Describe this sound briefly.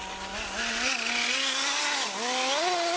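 Kyosho DRT radio-controlled truck's GXR18 nitro two-stroke engine, high-pitched, revving up and falling back again and again as the truck is throttled through slides on slush and ice.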